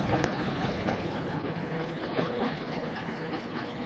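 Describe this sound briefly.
VL80 electric locomotive hauling a track-measuring car across a steel truss railway bridge.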